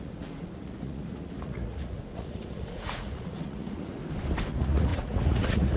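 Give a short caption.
Hoofbeats of a Thoroughbred horse on a leaf-strewn dirt trail with heavy wind buffeting on the microphone.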